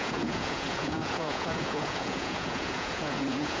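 Water of a swollen canal rushing through a concrete sluice channel, a loud steady rush.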